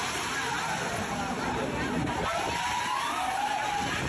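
Wave-pool water sloshing and splashing against people sitting in the shallows, over a crowd's voices, with a long gliding shout in the last second and a half.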